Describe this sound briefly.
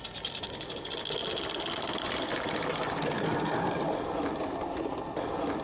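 Small 16 mm-scale live-steam garden-railway locomotive running past on 45 mm gauge track, with rapid exhaust beats and wheels clicking over the rails.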